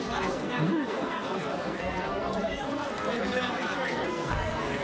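Crowd chatter: many people talking and calling out over each other at once in a packed room.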